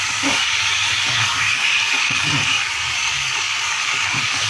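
Tofu cubes in a thick chili sauce sizzling in a nonstick wok as a wooden spatula stirs them: a steady hiss.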